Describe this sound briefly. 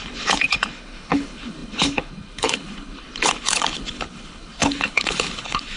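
Wood being chopped and split for kindling.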